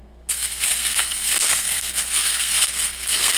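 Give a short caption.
Plastic bubble wrap being crinkled and pulled off a wrapped item.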